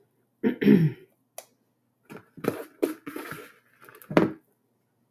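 Hands working pieces of cheesy biscuit dough into a fluted baking dish and reaching into a plastic mixing bowl for more. The sound is scattered soft rustles and handling knocks, the loudest a knock about four and a half seconds in.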